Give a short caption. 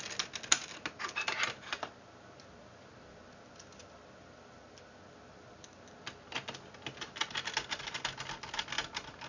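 Small Phillips screwdriver driving screws into a 2.5-inch SSD's metal mounting bracket: spells of rapid light clicking and metal scraping, four bursts with short quiet gaps between them.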